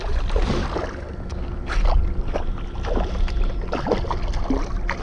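A hooked fish splashing at the surface of shallow water in several separate splashes, over a low rumble of wind on the microphone.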